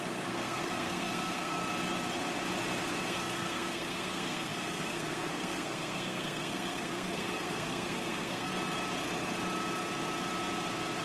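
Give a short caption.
Fire engine diesel engines running steadily while driving their pumps to supply the hose lines.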